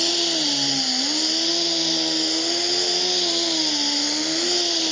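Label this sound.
air buffer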